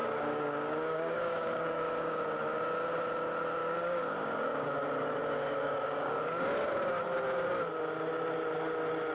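Drone's motors and propellers, heard from its onboard camera, giving a steady whine. The pitch rises for about a second around two-thirds of the way through, then drops back.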